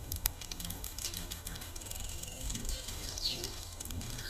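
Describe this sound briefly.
Small backyard songbirds chirping and calling in short, scattered notes.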